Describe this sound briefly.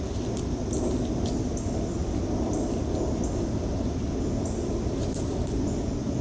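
Woodland ambience through a trail camera's microphone: a steady low noise with a faint, high, pulsing insect chorus.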